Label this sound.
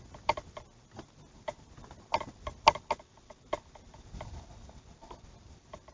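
fishing reel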